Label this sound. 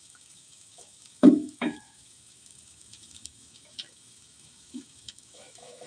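cooking pot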